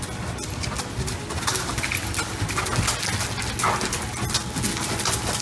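Hoofbeats of a ridden horse trotting on soft dirt arena footing: a steady run of dull strikes that grows louder as the horse comes closer.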